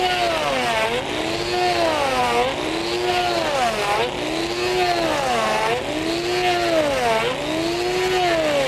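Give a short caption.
Hand-held electric die grinder cutting a groove into a block of ice.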